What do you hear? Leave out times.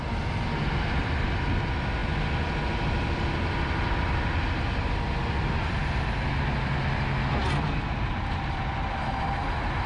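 Caterpillar 966F wheel loader's diesel engine running steadily under load while the loader drives and raises its bucket.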